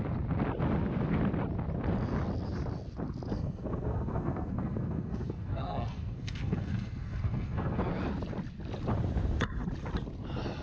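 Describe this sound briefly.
Wind buffeting the microphone, a heavy low rumble over the rush of river water.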